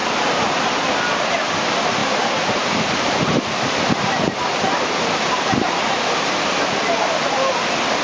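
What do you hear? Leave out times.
Wide waterfall pouring over a low wall into shallow running water, a steady, loud rush with no pause.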